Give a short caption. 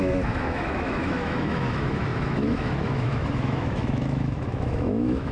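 Enduro dirt bike's engine heard on board, revving up and falling back again and again as the throttle is opened and closed, with other dirt bikes running close by.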